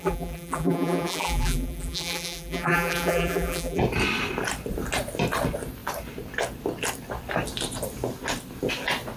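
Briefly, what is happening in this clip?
A person chewing a mouthful of Bananas Foster French toast, faint, with many irregular mouth clicks and smacks.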